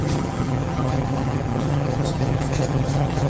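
Hands rolling a cigar of tobacco leaves on a wooden board: soft, irregular rubbing and rustling of the leaf under the palms, over a steady low hum.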